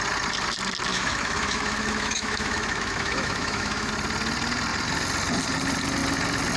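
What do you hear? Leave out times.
Massey Ferguson tractor's diesel engine running steadily under load while it pulls a loaded trolley through water and up a bank.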